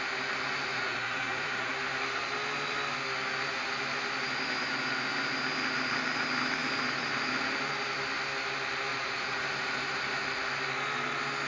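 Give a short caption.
Small quadcopter drone's electric motors and propellers whirring steadily, their high whine wavering slightly in pitch.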